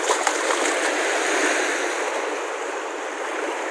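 Small sea waves washing onto a sandy shore, a steady rush of surf, with a few quick splashes in the first half-second as a child steps out through the shallow water.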